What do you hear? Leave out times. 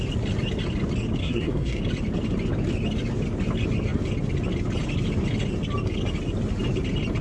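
Hagedorn Wisent potato harvester running: its rod-chain webs and sorting table clatter steadily as potatoes and clods tumble over them, with a steady high-pitched squeal throughout.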